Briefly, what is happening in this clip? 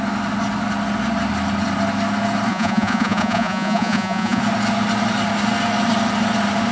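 Forage harvester chopping maize with tractors and a silage wagon running alongside: a steady machine drone with a constant hum.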